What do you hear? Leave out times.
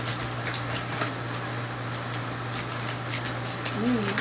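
Light clicks and crinkles as a small plastic toy carton and its wrapper are handled and opened.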